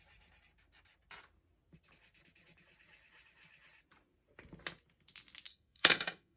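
Felt-tip marker scratching on paper in quick short strokes as numbers are crossed off. Then a few clicks, a short rattle, and a brief louder clatter a little after five and a half seconds in, as two dice are shaken and rolled.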